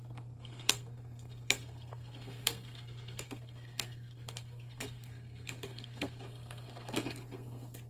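Two 3D-printed Beyblade spinning tops circling together in a plastic bowl stadium, clacking against each other in sharp separate clicks, about one a second at first and more often later, over a low steady hum.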